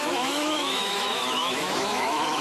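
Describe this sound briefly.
Several 1:5-scale RC off-road race cars' small two-stroke petrol engines revving up and down together, their pitches overlapping and rising and falling constantly as the cars accelerate and brake around the track.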